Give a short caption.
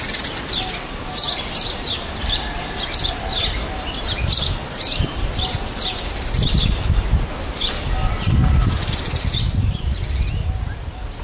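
Bushtits calling: many short, high chirps in quick succession.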